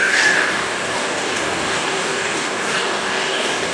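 Steady rushing noise filling a large hall, with a faint thin whistling tone that rises and holds through the first second.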